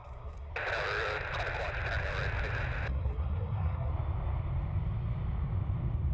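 Low rumble of jet airliner engines, growing louder about a second in, with a hiss that cuts in and out over about two seconds near the start.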